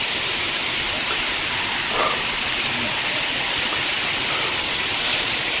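Steady rushing of a nearby waterfall, even and unbroken, with faint voices twice in the middle.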